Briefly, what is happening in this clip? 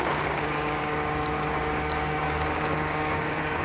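Nikko Psycho Gyro RC stunt car's electric motors and wheels running over brick paving: a continuous rough hiss that rises and falls.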